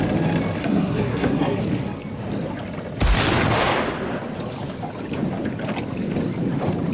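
Wind and sea noise on a small boat, broken about three and a half seconds in by one sudden loud crash-like burst that dies away over about a second.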